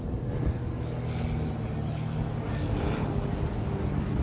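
Small propeller plane's piston engine droning steadily as it passes overhead in a low flyover.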